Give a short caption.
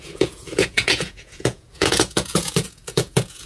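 Cardboard packaging of a toy box pulled open by hand along its pull tab: a run of irregular crackles and tearing rips as the printed outer layer peels away.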